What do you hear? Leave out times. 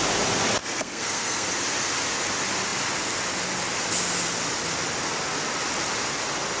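Heavy rain pouring and floodwater rushing, a steady hiss of water that changes abruptly at several points.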